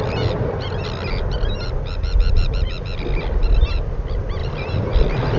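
Birds calling outdoors: a series of short, high, arching notes, coming fastest about two to three seconds in, over a low rumble that swells now and then.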